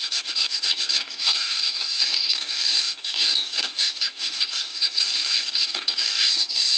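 An old toothbrush scrubbing rapidly over the charred wick fibres and metal burner rim of a paraffin heater, sweeping off burnt residue: a fast run of scratchy strokes that stops abruptly near the end.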